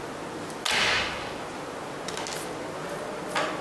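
A single sharp finger snap about a second in, the cue for the vanish that leaves one card in the hand, followed by a couple of faint clicks of cards being handled.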